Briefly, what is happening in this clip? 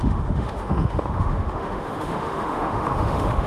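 Fat-tyre e-bike rolling over a rough, bumpy track, with an uneven rumble and irregular knocks and rattles, and wind buffeting the microphone.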